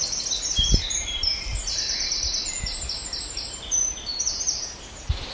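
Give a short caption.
Small woodland birds singing.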